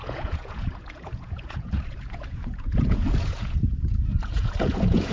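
Irregular water splashing over a low wind rumble on the microphone, with louder bursts about two and a half seconds in and again near the end.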